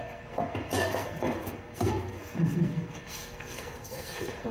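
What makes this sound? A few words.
pottery handling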